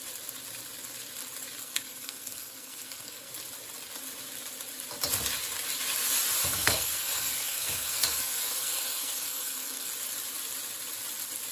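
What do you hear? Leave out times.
Diced chicken sizzling and being stirred in a wok under a butane torch flame, seared for smoky wok flavour.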